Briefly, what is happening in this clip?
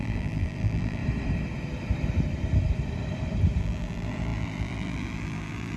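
Wind buffeting the microphone in uneven low gusts, over a faint steady whine of several tones that drift slowly in pitch.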